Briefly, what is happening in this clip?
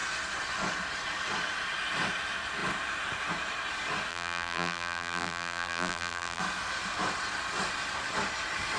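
USATC S160 2-8-0 steam locomotive no. 5820 working a train, its exhaust beating in a steady rhythm over a constant hiss of steam.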